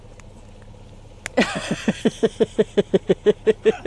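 A person laughing hard, a fast, even run of 'ha' bursts at about five or six a second, starting about one and a half seconds in just after a sharp click.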